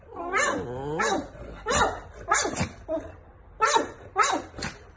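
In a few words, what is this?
dog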